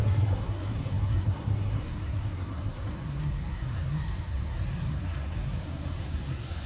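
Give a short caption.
Road traffic on a wet street: cars passing with a low engine hum and tyre hiss.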